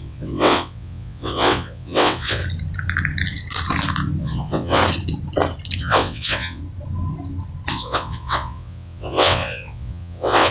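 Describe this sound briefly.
A person biting and chewing deep-fried chicken kebab.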